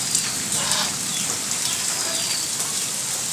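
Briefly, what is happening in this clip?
Steady rain falling on a puddle and wet ground, with a few light splashes.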